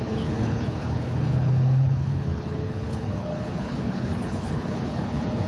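Cabin noise inside a moving shuttle: steady engine and road rumble, with a low engine note that swells about two seconds in and faint rising whines above it.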